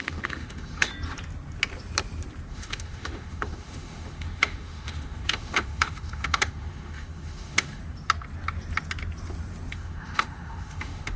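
Irregular small clicks and rattles of wiring and plastic connectors being handled and pushed into an e-bike's battery housing, over a low steady hum.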